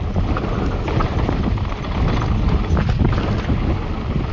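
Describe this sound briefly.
Mountain bike riding over a rough, rocky trail: tyres rumbling and the bike rattling and clattering, with wind buffeting the microphone.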